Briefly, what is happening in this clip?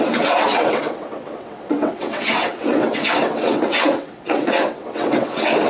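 Record 050 combination plane cutting a bead in oak: a run of short, repeated rasping strokes as the iron shaves the wood.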